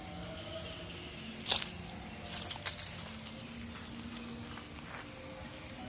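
Steady high-pitched insect chorus, with one sharp click about one and a half seconds in and a few fainter clicks shortly after.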